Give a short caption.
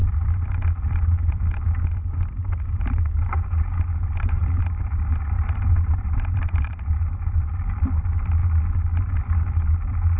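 Riding noise picked up by a camera on a moving mountain bike: a steady low rumble of wind buffeting and tyres rolling over a leaf-covered dirt trail, with scattered clicks and rattles from bumps.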